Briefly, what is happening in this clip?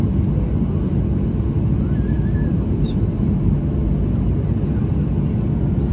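Cabin noise inside a Boeing 737-8 with its CFM LEAP-1B jet engines running: a steady low rumble with a faint steady hum, and no change in power.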